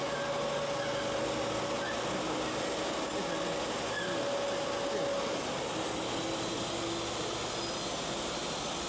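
Steady factory machinery noise: a constant loud hiss-like din with faint steady hums underneath and no distinct strokes or impacts.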